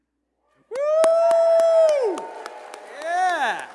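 People whooping and clapping. A long held "woo" starts suddenly about a second in, followed near the end by a shorter whoop that rises and falls, over steady hand claps.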